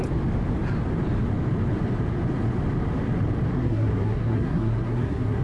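Car driving at highway speed, about 80 km/h, heard from inside the cabin: steady engine, tyre and road noise as a low, even drone.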